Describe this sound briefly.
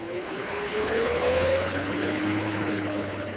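A motor speeding up.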